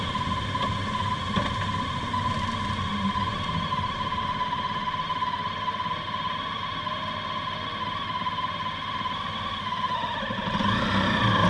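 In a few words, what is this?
motorcycle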